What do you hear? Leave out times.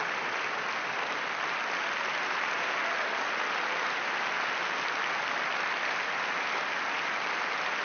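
Theatre audience applauding steadily.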